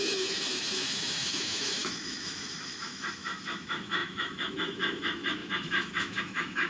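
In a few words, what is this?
steam locomotive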